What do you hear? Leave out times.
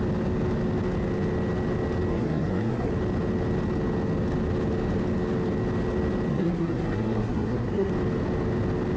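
Alexander Dennis Enviro400 Trident double-decker bus under way, heard from inside the passenger saloon: a steady engine and drivetrain drone with a constant whine over a low rumble, with no change in pitch through the whole stretch.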